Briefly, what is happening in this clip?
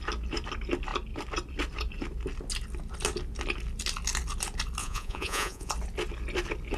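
Close-miked chewing of boiled shrimp: a steady stream of small wet smacks, clicks and soft crunches from the mouth.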